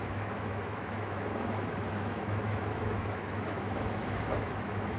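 Steady background rumble with a constant low hum, unchanging throughout.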